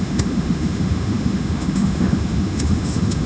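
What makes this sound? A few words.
pencil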